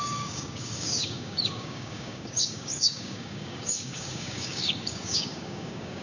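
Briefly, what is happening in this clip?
Baby macaque screaming.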